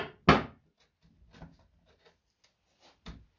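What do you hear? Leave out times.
Mallet striking a wood chisel cut into a board.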